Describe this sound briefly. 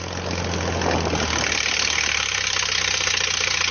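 Farmall 300 tractor engine running steadily under load as it pulls a disc harrow and a quack digger through the soil, with the towed steel implements rattling as they go.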